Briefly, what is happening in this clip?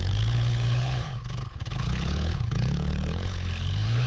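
Dirt bike engine revving hard as the bike spins circles in snow, its pitch rising and falling with the throttle.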